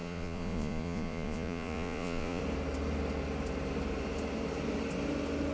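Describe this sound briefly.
A motor vehicle's engine running steadily while driving along a road, a continuous low drone with road noise.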